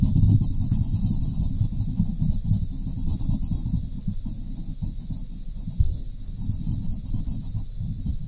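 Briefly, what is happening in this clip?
Coloured pencil scratching across paper in many quick colouring strokes, close to the microphone.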